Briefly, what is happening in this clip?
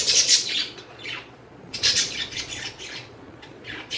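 Tailor's chalk drawn across cotton fabric in a series of short scratchy strokes, tracing a pattern's outline.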